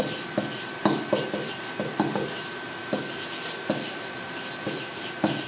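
Felt-tip marker writing words on a paper chart: a series of faint, short, irregular strokes and taps as the letters are drawn.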